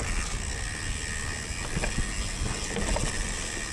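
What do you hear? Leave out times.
Mountain bike being ridden over a dirt trail: steady rumbling tyre and ride noise with scattered clicks and knocks from the bike over rough ground.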